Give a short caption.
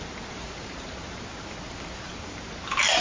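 Steady faint room hiss.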